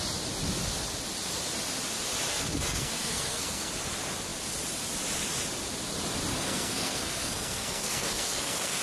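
Atlantic surf breaking and churning against the foot of a rocky sea cliff, heard from high above as a steady wash of noise, with a brief low gust of wind on the microphone about two and a half seconds in.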